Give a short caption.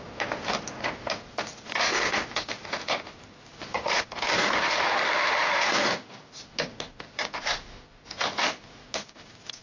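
Plastic clicks, taps and rattles of a Robocar Poli toy police-car coin bank being handled.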